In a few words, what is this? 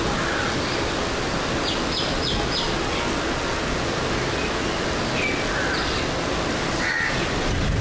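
waterfall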